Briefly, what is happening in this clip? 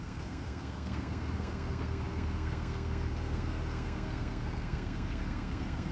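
Massey Ferguson 385 tractor's diesel engine driving a thresher through its PTO shaft, both running steadily under load.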